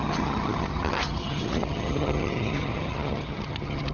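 Diesel city bus engines running close by: a steady low drone, with two sharp knocks, one at the start and one about a second in.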